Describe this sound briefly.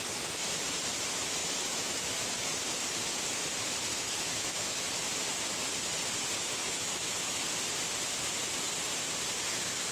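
Waterfall pouring down a narrow rock cleft: a steady, hissing rush of falling water.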